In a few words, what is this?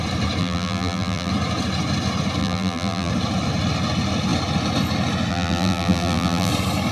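reaper binder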